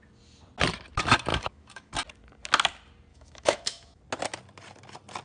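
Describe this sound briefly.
Air Warriors Exterminator plastic foam-dart blaster being handled: a string of sharp plastic clicks and clacks at irregular intervals, some loud.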